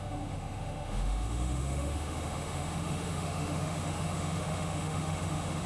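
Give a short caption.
Heavy diesel engines of a bogged Komatsu D85ESS bulldozer and a SANY SY215C excavator working under load to free the dozer from mud.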